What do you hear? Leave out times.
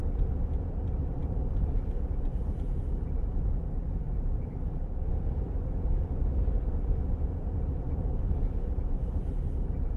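Steady road noise heard inside a moving car's cabin: engine and tyre rumble at dual-carriageway speed.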